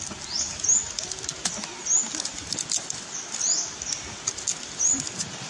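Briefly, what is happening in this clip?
A long-tailed macaque handling and chewing food, with sharp crackles and clicks of peeling and munching.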